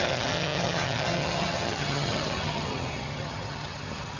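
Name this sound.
diesel engine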